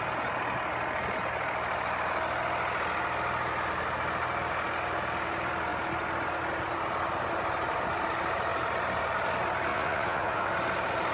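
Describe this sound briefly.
Massey Ferguson tractor's diesel engine running steadily and loudly, labouring under the weight of a trolley heaped with bricks that it cannot pull away.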